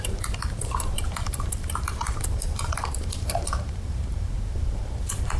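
Daisen Shotokan baitcasting reel ticking in quick, irregular clicks as line is wound in while a stick lure is twitched across the surface. The clicking pauses nearly four seconds in and picks up again near the end.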